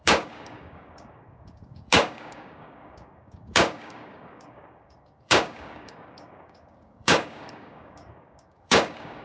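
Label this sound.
pistol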